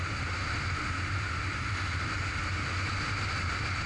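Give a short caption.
Motorcycle riding at road speed.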